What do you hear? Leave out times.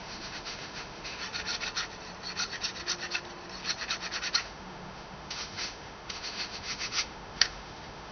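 Bristle brush scrubbing dust off a PC blower cooling fan's plastic housing and blades.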